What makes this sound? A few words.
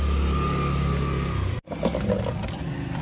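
vehicle engine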